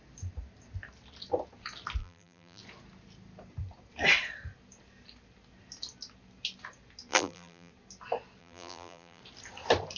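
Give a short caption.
Rubber-gloved hands scooping and turning paste-coated kimchi vegetables in a plastic tub and a steel bowl: irregular soft wet squelches and rustles with occasional small clicks.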